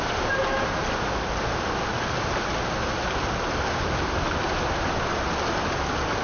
Arset Ben Chebi, Marrakesch, Marokko - wind in palm trees
Marrakesh, garden Riad Denise Masson, wind in palm trees at night.
(Sony PCM D50)